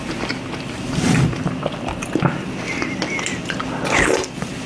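Close-up eating sounds: soft chewing and small wet mouth clicks, then a louder, short slurp about four seconds in as kimchi stew broth is sipped from a spoon.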